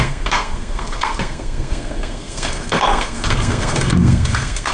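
Irregular clicks and light clattering of hard objects being handled.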